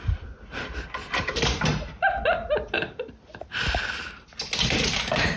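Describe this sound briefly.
Kittens moving about on a glass-topped table: scattered clicks, taps and knocks.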